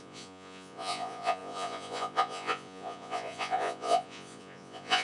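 Wooden spoon scraping and knocking inside a metal soup can, the can ringing with each stroke as the thick condensed soup is scraped out. There is a quick run of strokes from about half a second in, then a few sharper knocks near the end.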